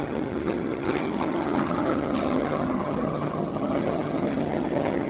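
A platform cart's wheels rolling over a concrete floor: a steady rumble.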